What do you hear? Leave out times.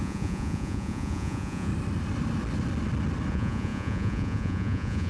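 Twin rear-mounted turbofan engines of a Fokker regional jet spooling up for takeoff.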